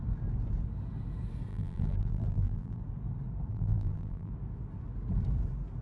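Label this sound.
car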